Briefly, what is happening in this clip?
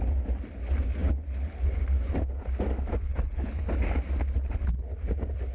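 Wind buffeting a surfboard-mounted camera's microphone in a steady low rumble, over the rush of water and irregular splashes as the board rides a breaking wave.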